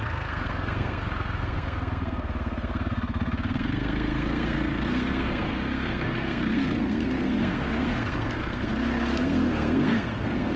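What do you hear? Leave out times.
KTM 525 EXC dirt bike's single-cylinder four-stroke engine under way, its revs rising and falling again and again as the throttle is worked.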